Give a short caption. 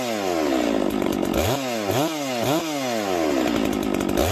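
Farmertec Holzfforma G660 92 cc two-stroke chainsaw, freshly cold-started, being revved.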